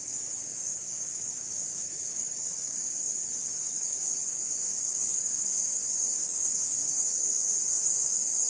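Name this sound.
insect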